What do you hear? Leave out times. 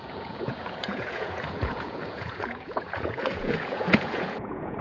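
A hooked lake trout thrashing and splashing at the surface of the water, with irregular splashes and slaps against the surface.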